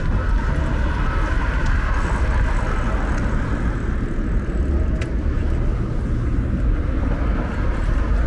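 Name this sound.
road traffic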